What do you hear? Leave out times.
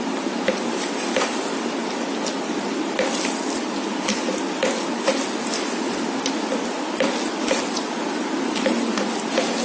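Fingers mixing rice with chicken curry gravy on a ceramic plate: soft wet squishing with many short, sharp clicks at an irregular pace.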